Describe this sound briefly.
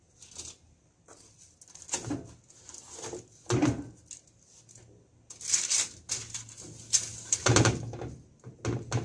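Hands patting and rubbing dry rub into raw lamb chops on aluminium foil: the foil crinkles and rustles in irregular bursts, with soft handling of the meat.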